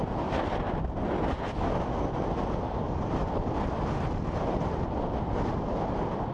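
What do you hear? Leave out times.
Intense wind buffeting the camera microphone: a loud, steady rumble of wind noise.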